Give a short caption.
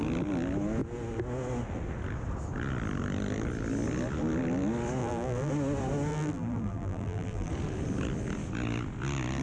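Motocross bike engine heard onboard at racing speed, its pitch repeatedly climbing and dropping as the rider accelerates, shifts and backs off, over a heavy rush of wind on the microphone.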